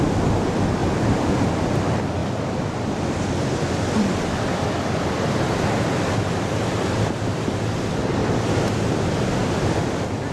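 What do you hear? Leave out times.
Ocean surf breaking and washing over rocks along the shore, a loud, steady rush that swells and eases slightly.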